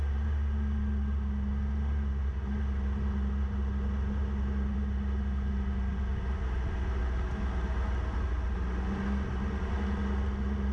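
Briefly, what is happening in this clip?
Triumph Tiger 1200 motorcycle's three-cylinder engine running steadily at a cruise, heard from on the bike itself, with a constant rush of wind and road noise.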